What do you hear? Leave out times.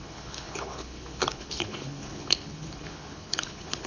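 A woman biting and chewing a shawarma wrapped in lavash, picked up by a close lapel microphone, with scattered small wet mouth clicks and a few louder chews.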